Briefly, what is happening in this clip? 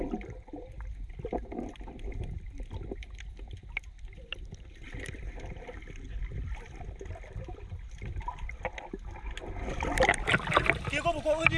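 Seawater churning and splashing around a waterproofed GoPro action camera as it plunges into shallow sea.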